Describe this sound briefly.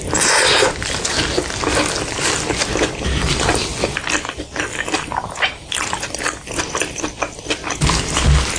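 Biting into and chewing a spicy chicken wrap in a flour tortilla with lettuce: irregular soft crunches and wet mouth clicks, with a couple of louder low thumps.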